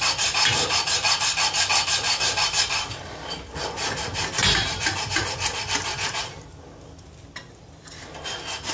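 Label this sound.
emery cloth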